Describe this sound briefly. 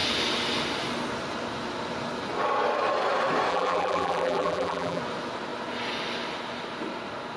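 A man's slow, deep breathing, heard as soft rushes of air going in and out.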